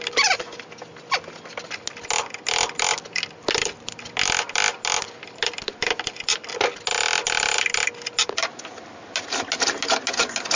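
Hand tools on hardwood: irregular short hand-saw strokes and sharp clicks cutting double tenons, with one longer stroke about seven and a half seconds in. Near the end, short strokes of a block plane shaving the wood.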